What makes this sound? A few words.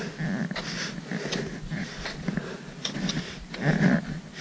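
breathing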